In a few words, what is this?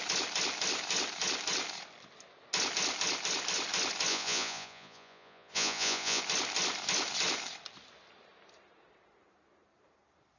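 rifle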